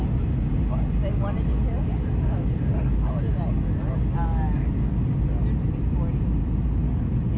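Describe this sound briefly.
Steady low rumble of an Airbus A319's cabin in descent: engine and airflow noise heard from inside the cabin, with faint passenger chatter over it.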